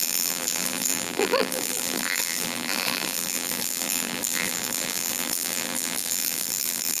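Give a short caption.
A dog's claws clicking and scrabbling irregularly on a hardwood floor as it pounces after a laser dot.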